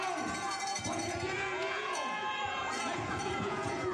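Crowd of spectators shouting and cheering over one another, loud and busy, with no single voice standing out.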